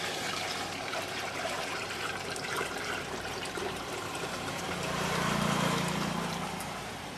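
Water being poured into a pan of simmering masala gravy, a steady trickling and splashing. About five seconds in, a low hum swells up and fades again.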